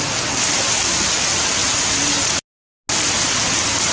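Heavy rain falling steadily, splashing on wet stone and puddles. The sound drops out to dead silence for about half a second just past the middle, then the rain resumes.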